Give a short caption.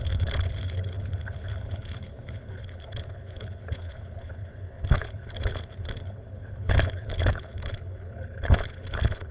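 Steady low rumble of a moving vehicle travelling along a road.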